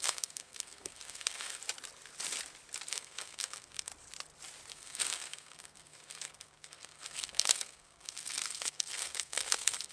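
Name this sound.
crinkling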